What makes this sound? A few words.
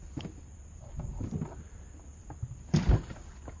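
boat hull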